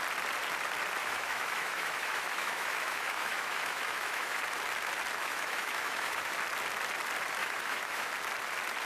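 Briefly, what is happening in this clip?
Large audience applauding.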